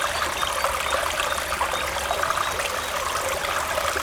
mettmann, neandertal, kleiner düsselzufluss
kleiner lebhafter zufluss der düssel im naturschutzgebiet neandertal, aufnahme morgens im februar 07, direktmicrophonierung, mono erst über dem offenen wasser dann unter kleiner brücke
- soundmap nrw
project: social ambiences/ listen to the people - in & outdoor nearfield recordings